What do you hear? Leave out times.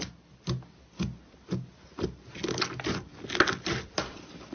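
Hands squishing, folding and squeezing slime: irregular sticky crackles and pops.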